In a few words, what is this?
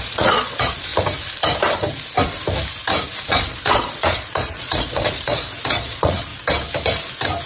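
stir-frying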